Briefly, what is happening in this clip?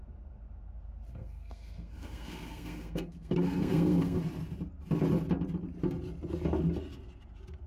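Paper-pulp egg carton and clear plastic box being handled.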